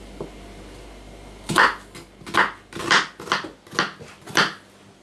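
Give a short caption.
Kitchen knife chopping an onion on a wooden cutting board: irregular sharp knocks of the blade through the onion onto the wood, some in quick runs, with pauses between.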